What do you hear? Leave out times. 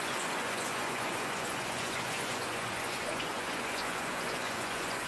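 Steady rain falling: an even hiss with scattered sharp taps of drops hitting surfaces.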